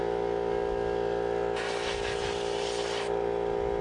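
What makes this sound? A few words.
compressed air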